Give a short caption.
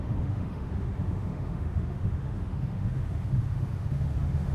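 Steady low rumble of a Toyota HiAce van's engine and tyres heard from inside its cabin while driving.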